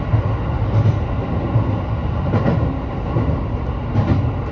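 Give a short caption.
Sotetsu 12000 series electric train running along the line, heard from inside the front car: a steady rumble of wheels and running gear.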